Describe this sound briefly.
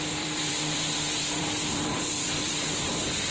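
Motorboat engine of a rigid inflatable boat running steadily at speed, a constant drone under a loud rushing hiss of wind and water.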